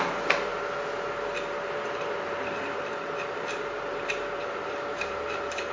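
A sharp click as the microscope eyepiece assembly is seated on the slit lamp, a smaller click about half a second later, then scattered light ticks as the small locking screw on top is turned. A faint steady hum runs underneath.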